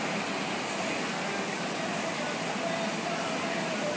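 Steady rush of pumped water from a surf simulator's standing sheet wave, pouring continuously up and over the ride surface at an even level.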